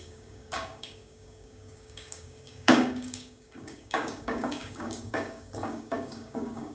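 Wooden spatula knocking and scraping against a nonstick kadai while stirring groundnuts frying in oil. A few light clicks come first, then one sharp knock with a short ring about three seconds in, followed by a run of quick taps and scrapes.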